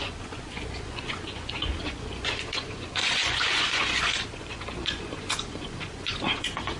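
Close-up chewing of a bite of chicken burrito, with small wet mouth clicks. About two and a half seconds in comes a denser rustle, the foil wrapper crinkling as the burrito is set down.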